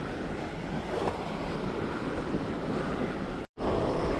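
Sea surf washing onto the beach, with wind noise on the microphone. The sound drops out for an instant near the end.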